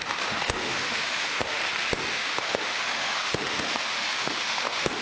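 Fireworks going off all around at once: a dense, unbroken crackle with louder sharp bangs at irregular intervals, about one or two a second.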